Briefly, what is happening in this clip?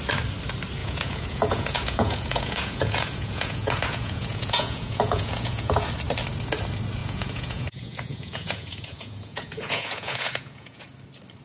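Chopped shallots, garlic and dried prawns sizzling in oil in a wok while a spatula stirs them, with frequent sharp scrapes and taps against the pan.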